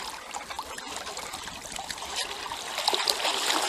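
Water lapping and trickling: a steady splashy hiss broken by many small splashes.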